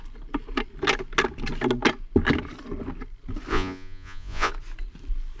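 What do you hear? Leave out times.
Tiger nuts and boilies, whole and crushed, poured from one bucket into another and stirred with a baiting spoon. It makes a busy, uneven rattle of many small clicks and scrapes.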